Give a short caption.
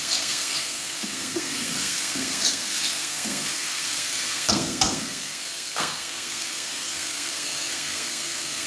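Vegetables and noodles sizzling in a wok over a high flame, with a metal spatula scraping and clacking against the pan again and again as they are stir-fried.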